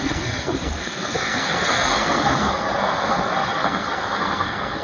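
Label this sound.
turboprop aircraft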